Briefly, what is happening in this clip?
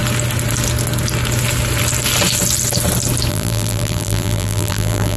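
Hot oil sizzling and crackling in a frying pan as a breaded mozzarella stick fries, with many small pops.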